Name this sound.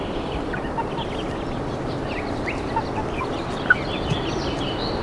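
bird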